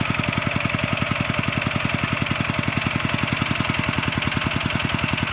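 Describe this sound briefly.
Single-cylinder diesel engine of a Kubota two-wheel walking tractor running steadily with a chugging knock.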